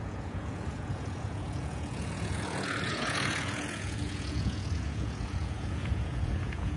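A car passing on a street: its tyre and engine noise swells about three seconds in, then fades, over a low steady hum.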